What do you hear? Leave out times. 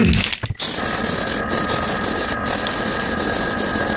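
Airbrush hissing steadily as it sprays paint onto a resin stick-bait lure, with a faint steady whine and a few brief breaks in the spray.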